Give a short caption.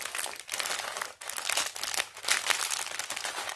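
Scattered rustles and taps of a cardboard toy box and paper instruction sheet being handled.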